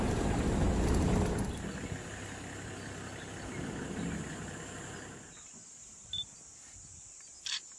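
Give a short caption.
Safari vehicle driving over a bumpy dirt track.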